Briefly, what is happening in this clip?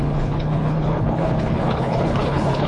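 Honda FourTrax Foreman ATV engine running steadily at trail-cruising speed.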